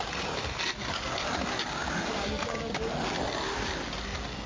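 Skateboard wheels rolling on a concrete bowl, a steady rumble, with a few sharp clacks of boards striking the concrete.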